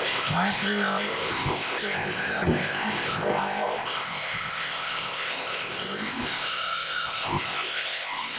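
Several 1/5-scale gas RC truck engines, small two-strokes, racing together, their revs climbing and dropping with the throttle so that the pitches overlap and warble up and down.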